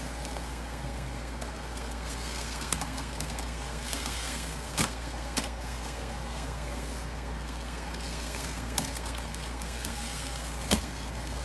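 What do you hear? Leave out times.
Sponges soaked in thick blue detergent paste being squeezed and kneaded by gloved hands in a stainless steel sink: wet squelching with scattered sharp crackles and pops.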